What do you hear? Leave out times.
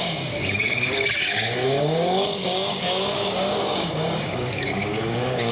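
Chevrolet Chevette wagon doing a long burnout and drifting in circles: the engine revs up and down at high rpm in repeated pulls while the rear tyres squeal and skid almost without a break.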